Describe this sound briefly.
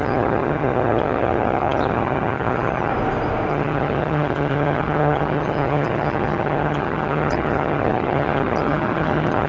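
Airbus A321 airliner's jet engines heard outdoors.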